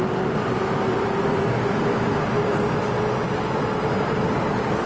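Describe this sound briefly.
MTR K-Train electric multiple unit pulling away and gathering speed.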